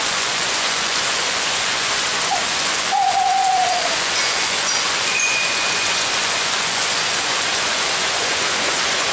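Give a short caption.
Steady, even hiss like rain.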